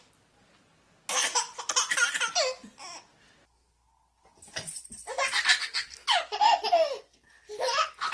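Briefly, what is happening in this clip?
Babies laughing hard in repeated bursts.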